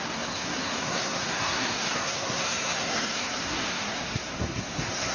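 Ocean surf washing up a sandy beach: a steady rush of breaking water.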